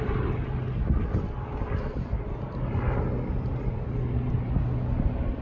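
Wind buffeting the microphone over a steady low mechanical hum that fades out about five seconds in, with one thump about a second in.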